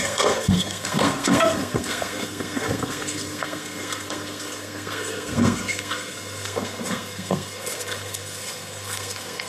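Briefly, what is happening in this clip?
Handling noise.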